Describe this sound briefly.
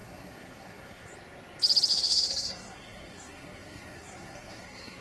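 Birds calling.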